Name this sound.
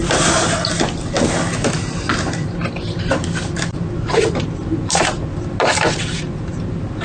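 book pages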